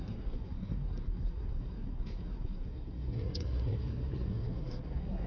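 Steady low rumble of a car driving, its engine and tyres heard from inside the cabin.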